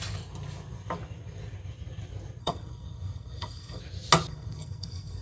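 A spoon stirring a thick mung bean stew in a stainless-steel pot, with a few scattered light clicks of the spoon against the pot, the loudest about four seconds in, over a faint steady low hum.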